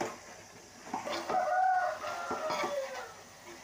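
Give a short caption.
A metal spoon clinks and scrapes against an aluminium pot as a thick curry is stirred.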